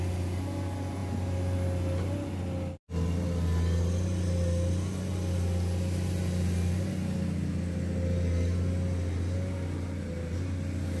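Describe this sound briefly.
Komatsu PC210 hydraulic excavator's six-cylinder diesel engine running steadily, with a wavering whine above its low hum.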